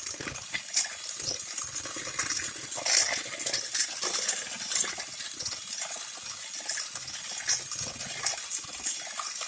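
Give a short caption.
Electric hand mixer running, its twin beaters whipping thick buttercream in a bowl to beat in a drop of pink food colour. The motor runs steadily under a churning noise, with frequent clicks of the beaters.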